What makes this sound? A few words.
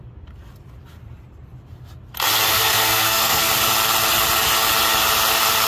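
power tool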